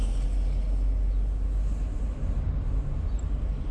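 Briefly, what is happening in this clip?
Car driving slowly on town streets, heard from inside the cabin.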